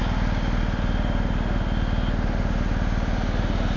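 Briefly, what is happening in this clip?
Ridden BMW R 1250 GS Adventure at road speed: the boxer-twin engine runs under a steady rush of wind on the rider-mounted microphone.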